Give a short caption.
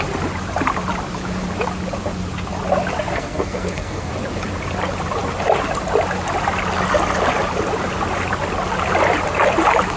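Sea water washing against breakwater rocks over a steady low engine-like hum, with scattered small knocks and clicks.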